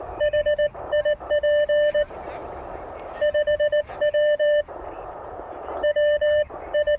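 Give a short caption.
Morse code from an Elecraft K1 transceiver: a clean, steady mid-pitched tone keyed in dots and dashes from a paddle, spelling out "QRP K1 K1 5W 5W" and "ANT 5M WHIP", with the receiver's band hiss coming back in the pauses between words.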